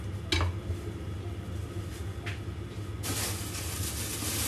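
A knife slicing ginger, with three sharp knocks on the board, then a rustling hiss from about three seconds in, over a steady low hum.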